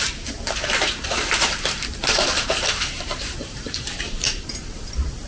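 Foil sweet wrapper crinkling as it is handled and smoothed out by hand: a run of sharp crackles that thins out near the end.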